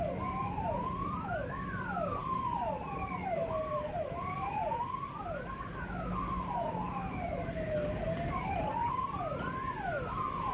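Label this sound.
siren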